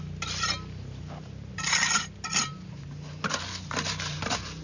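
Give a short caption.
Hard objects knocked and scraped together: sharp single knocks and clinks.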